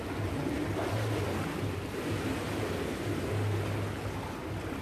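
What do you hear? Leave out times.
Water splashing and churning in an indoor swimming pool as a child swims with kicking strokes, over a steady low hum.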